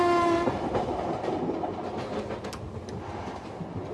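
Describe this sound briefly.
A passenger train running, its carriages rumbling steadily.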